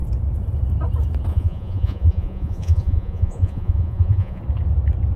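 Backyard hens clucking softly now and then over a steady low rumble.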